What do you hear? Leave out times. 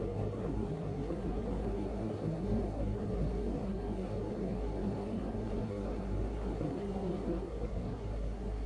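Twin turboprop engines and propellers of a de Havilland Canada Dash 8-100 running at low taxi power, a steady drone with several humming tones over a deep rumble.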